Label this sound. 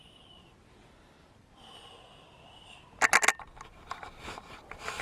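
balloon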